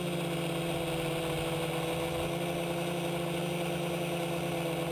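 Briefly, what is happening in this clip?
F450 quadcopter's brushless motors and propellers whining steadily, heard from a camera mounted on the frame.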